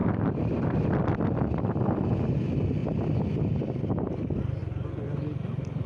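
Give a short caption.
Motorcycle engine running steadily while riding, mixed with wind rushing over the microphone.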